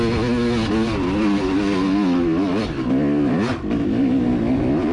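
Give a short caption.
Dirt bike engine revving hard and unsteadily as the bike climbs a steep dirt hill, the revs rising and dropping with the throttle.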